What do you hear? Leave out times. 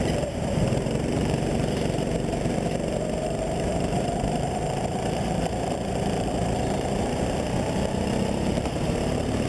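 Go-kart engine running close up, heard from the driver's seat, its pitch rising and falling over and over as the throttle is lifted and opened again through the corners.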